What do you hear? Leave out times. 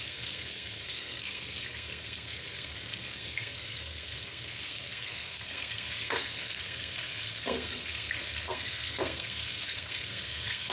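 Whole round gourds (tinda), onions and green chillies sizzling steadily in mustard oil in a steel frying pan.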